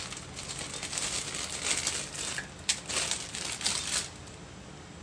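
Thin plastic bag crinkling and rustling as garlic cloves are picked out of it, with one sharp tick about two and a half seconds in; the rustling stops about a second before the end.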